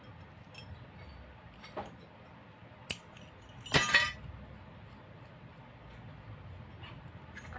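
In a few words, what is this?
metal studs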